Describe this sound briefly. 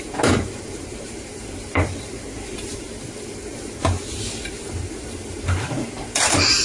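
Potato dough being rolled and handled on a floured board: a few soft thumps and two sharp knocks from the wooden rolling pin and hands.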